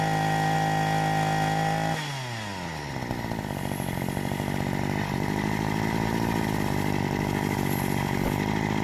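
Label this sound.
brush cutter engine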